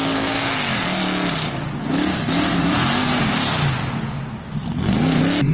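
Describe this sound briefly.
Tuff truck's engine revving hard, its pitch swinging up and down rapidly as the throttle is worked over a rough dirt course.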